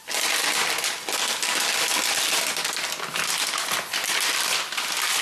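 A thin plastic bag crinkling and rustling as it is handled and filled with wet grout, with the spatula scraping and scooping the grout. The crackling starts under half a second in and carries on densely with many small clicks.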